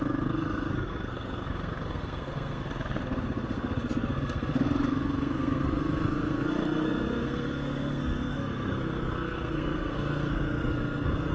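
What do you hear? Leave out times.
KTM 350 EXC-F single-cylinder four-stroke dirt bike engine running under way, its pitch rising and falling several times as the throttle is opened and closed.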